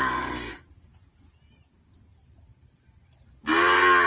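Young zebu cow mooing twice, one call at the start and one near the end, each about a second long and arching up and down in pitch.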